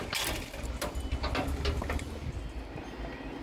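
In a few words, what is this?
level crossing alarm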